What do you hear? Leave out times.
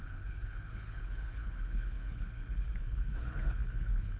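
Yamaha TMAX maxi-scooter's parallel-twin engine on the move, its pitch rising and falling as it speeds up and slows, heard from an onboard camera under heavy wind rumble on the microphone.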